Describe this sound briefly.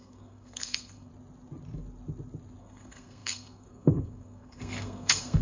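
Kitchen preparation noises.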